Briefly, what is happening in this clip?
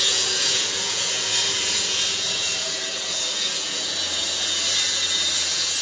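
Plunge-cut track saw running along its guide rail, the blade cutting through thick timber boards: one steady high hiss of the blade in the wood, with a faint motor hum underneath.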